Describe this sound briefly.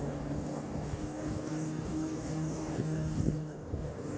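Outdoor city street noise while walking: wind buffeting the microphone over a low rumble.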